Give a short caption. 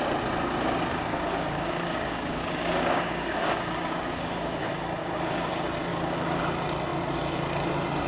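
Pickup truck engine running steadily as the truck plows snow.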